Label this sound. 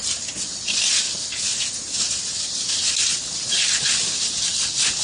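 sheep feeding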